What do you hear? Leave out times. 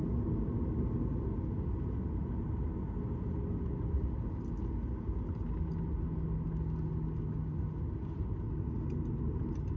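Boeing 737-900 cabin noise while taxiing: a steady low rumble from its CFM56-7B jet engines at taxi power, with a few faint ticks and rattles.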